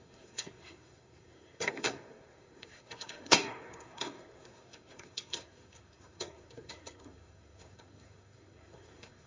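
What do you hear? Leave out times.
Light metallic clicks and taps of bolts being handled and threaded by hand into a lawn tractor's pulley bracket.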